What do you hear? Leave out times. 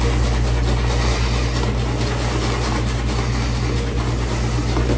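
Badger shaving brush scrubbing lather across a bearded face.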